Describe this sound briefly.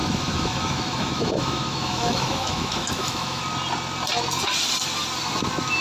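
JCB 3DX backhoe loader's diesel engine running steadily while the backhoe digs and dumps soil.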